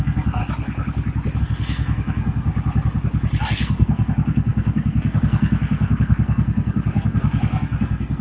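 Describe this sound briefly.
Engine running with a steady, even low throb.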